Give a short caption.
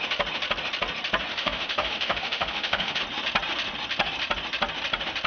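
6 hp Fairbanks Morse throttle-governed gas engine on a half-scale Otto friction-drive tractor running steadily while belted to a circular sawmill, with a quick, even beat of metallic clattering strokes.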